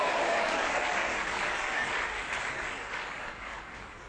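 Audience applauding steadily in a pause of the speech, an even clapping that holds through the pause and fades slightly toward the end.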